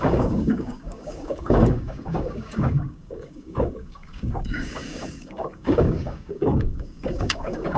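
Small waves lapping and slapping against the hull of a small boat at rest, in irregular knocks and splashes.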